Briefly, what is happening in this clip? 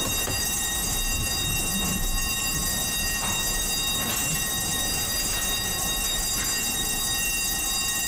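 Electric division bells ringing continuously, a steady high-pitched ring, signalling that a division vote has been called. There are a few faint knocks.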